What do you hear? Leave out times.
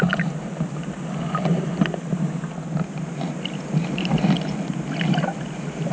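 Underwater sound picked up by a camera below the sea's surface.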